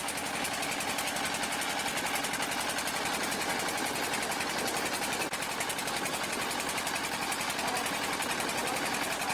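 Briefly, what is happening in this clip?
Boat engine running steadily under way, a fast even pulsing beat that holds at one level throughout.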